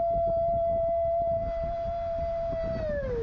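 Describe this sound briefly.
Rider screaming on a tube water slide.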